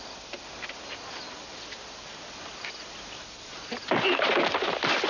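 Steady hiss of background noise, then about four seconds in, a sudden loud burst of a staged fistfight: thuds of blows and yells.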